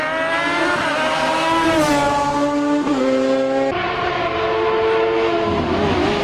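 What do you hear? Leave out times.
Racing car engines at full throttle, one car after another, each climbing in pitch and dropping sharply at every upshift as it accelerates through the gears.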